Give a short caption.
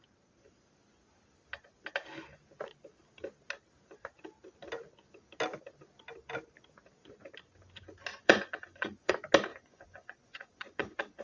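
Plastic toy locomotive tender being taken apart by hand: small clicks and knocks of plastic parts and a screwdriver.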